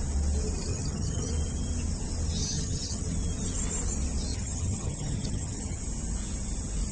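Steady high-pitched chorus of field insects, with a low rumble underneath that eases off about halfway through.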